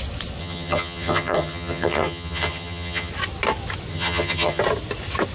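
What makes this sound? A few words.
bamboo poles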